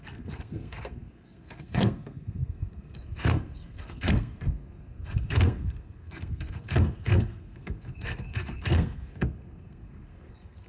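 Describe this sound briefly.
Cordless drill driving screws through a roof fan's plastic mounting flange into a Sprinter van's sheet-metal roof: a few short runs of the drill.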